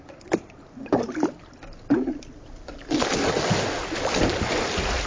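Water splashing around a capsized sea kayak as the paddler goes over for a hand roll: a few light knocks and water sounds at first, then about three seconds in a sudden, continuous splashing and churning of water.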